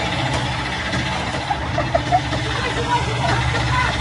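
Mini excavator's engine running steadily after the machine has tipped onto its side, with brief shouts from people.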